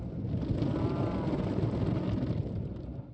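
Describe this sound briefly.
Automatic car wash machine working over a car, heard from inside the cabin: rushing spray and machinery noise.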